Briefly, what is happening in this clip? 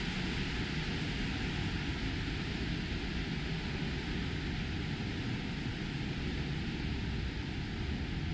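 Heavy waterfall pouring down close by: a loud, steady rushing of falling water.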